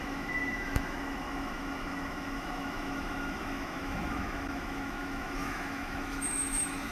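JR East 701 series 5500-subseries electric train standing at the platform, its onboard equipment giving a steady hum with a faint held tone. A single sharp click about half a second in and a brief high hiss near the end.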